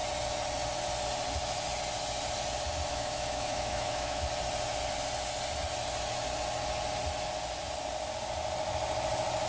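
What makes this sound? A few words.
spray gun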